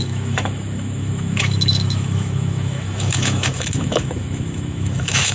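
Small wire-mesh and wooden bird trap cage being handled: scattered sharp clicks and light rattles of the wire and frame, bunched together near the middle and again near the end, over a steady low hum.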